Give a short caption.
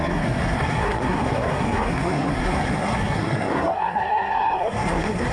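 Loud, steady rush of wind over the microphone and the trolley running along the zipline's steel cable during a fast ride.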